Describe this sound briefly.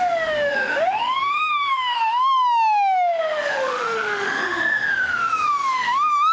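Sirens of FDNY fire apparatus responding.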